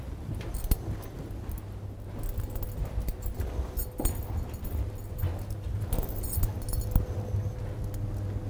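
Footsteps of people walking along a ship's corridor, irregular clicks and knocks with two spells of light metallic jingling, over a steady low hum.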